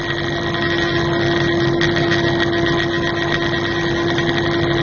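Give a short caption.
Pulsed laser ablation of a gold target under water: a steady buzz with a fine, rapid crackle as the laser pulses strike the metal and throw off gold nanoparticles.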